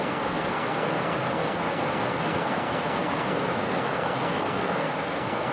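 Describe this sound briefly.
Small waterfall and rapids on a rocky mountain stream: a steady rush of water pouring and splashing over rocks into a pool.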